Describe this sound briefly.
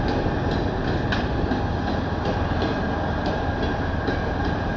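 Freight train cars rolling past on the rails: a steady rumble with scattered wheel clicks over the rail joints, slowly growing quieter.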